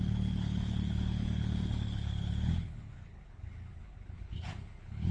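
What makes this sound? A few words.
truck engine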